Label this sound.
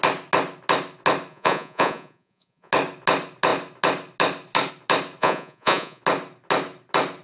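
hammer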